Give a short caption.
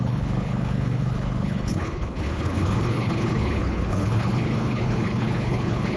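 Husqvarna riding lawn tractor's engine running steadily.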